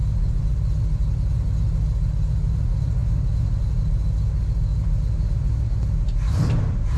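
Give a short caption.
Chevrolet crew cab pickup's engine idling just after a cold start, heard from inside the cab as a steady low rumble.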